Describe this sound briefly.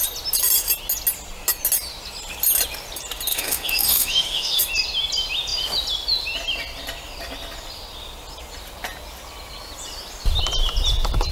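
Forest birds singing in short falling phrases.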